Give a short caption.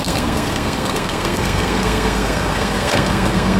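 The double side doors of a Ford van being shut one after the other.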